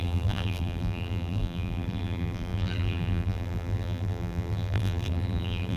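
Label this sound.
bird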